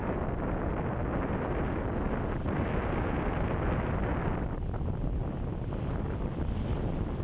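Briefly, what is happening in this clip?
Atlantic surf: small waves breaking and foam rushing over the sand, with wind buffeting the microphone as a heavy low rumble.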